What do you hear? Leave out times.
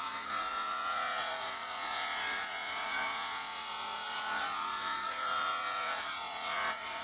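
Bench grinder running with a plastic engine air-cleaner cover pressed against its wheel, grinding away a plastic flap: a steady motor whine under a rough grinding rasp.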